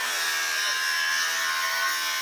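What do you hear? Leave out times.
Hand sawing into a plastic toy-car wheel: a steady, continuous rasping of a saw blade against the plastic, with a wavering squeal in it.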